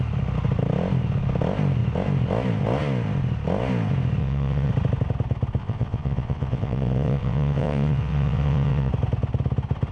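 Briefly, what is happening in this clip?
A 2011 Honda CRF250R's single-cylinder four-stroke engine being kick-started for the first time after a top-end rebuild. A few knocks of the kick-starter come first.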